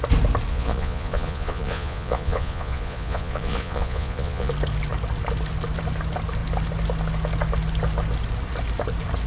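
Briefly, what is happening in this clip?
Water pouring and trickling steadily into a small pond, with many small splashes and drips.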